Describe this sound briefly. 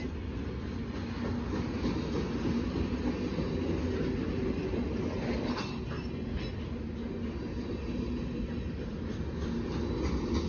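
Freight cars of a long manifest train rolling past at a grade crossing: a loud, steady rumble of steel wheels on the rails with a steady low hum, and clicks as the wheels pass over rail joints.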